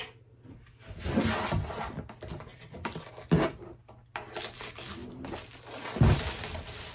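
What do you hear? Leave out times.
A long cardboard kit box being handled and opened on a table: its cardboard and plastic wrapping rustle and scrape, and there are several dull thumps as it is knocked and set down.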